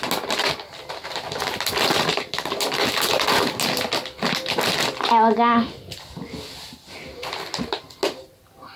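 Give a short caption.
Snack-mix packaging being opened and handled, crinkling in many short crackles.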